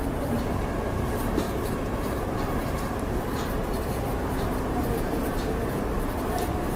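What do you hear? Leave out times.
Marker pen writing on a whiteboard: faint scratching strokes over a steady low room hum.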